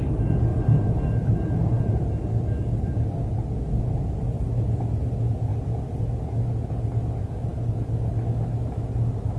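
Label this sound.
train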